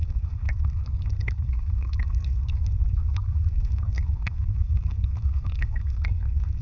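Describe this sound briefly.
River current recorded underwater in a shallow, rocky stream: a steady low rumble of flowing water with many small, scattered ticks and clicks over it.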